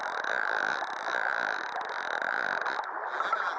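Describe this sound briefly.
Shallow river water rushing steadily over and around a concrete sill.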